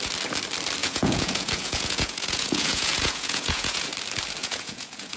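Ground fountain firework (anar) spraying sparks: a dense hiss packed with rapid crackling pops, dying down near the end.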